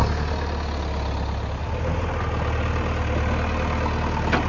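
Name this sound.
diesel engine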